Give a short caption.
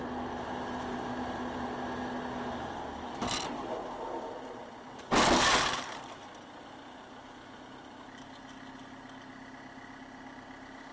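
Constant loud road and engine noise of a car, as picked up by a dashcam microphone.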